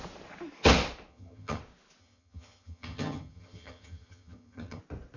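Plastic bug deflector being pried off a pickup's hood where it is held by very strong adhesive tape. There is a loud, sharp knock about half a second in, a second one just under a second later, then fainter knocks and scraping.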